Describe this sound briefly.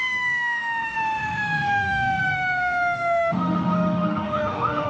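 Fire engine sirens across several short clips: a siren wailing slowly up and down, a fast yelp, and long stretches where the siren winds down in falling pitch.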